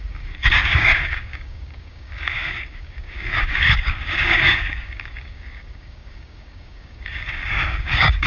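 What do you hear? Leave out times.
Snowboard riding through deep powder: long rushing swishes as the board cuts through the snow, three main surges.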